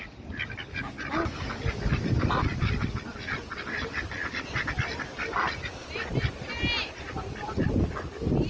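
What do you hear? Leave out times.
A flock of domestic ducks quacking many times over, the calls overlapping, over a steady low rumble.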